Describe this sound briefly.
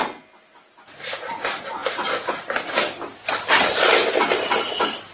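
Folded bellows way cover being pressed and fitted onto a lathe's linear rail.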